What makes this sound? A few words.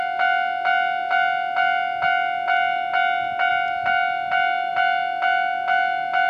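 train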